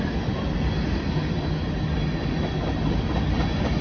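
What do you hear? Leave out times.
Empty steel coal hopper cars of a freight train rolling past at speed.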